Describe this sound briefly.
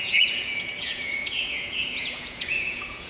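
Many small birds chirping, in clusters of quick high calls over a faint steady background hiss.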